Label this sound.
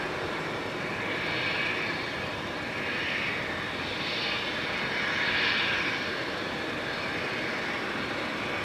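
jet engine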